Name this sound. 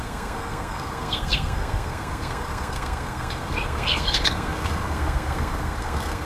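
songbird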